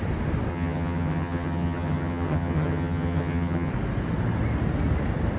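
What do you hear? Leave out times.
CAF Urbos 100 tram running, a steady low rumble of wheels on rail and traction equipment.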